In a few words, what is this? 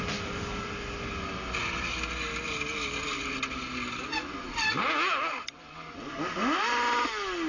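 motorcycle engine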